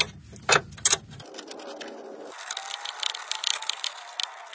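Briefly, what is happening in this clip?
Irregular metal clicks, knocks and clanks from hand tools and steel brake parts being handled while a brake rotor and caliper are worked on, coming in short separate bursts with brief quiet gaps.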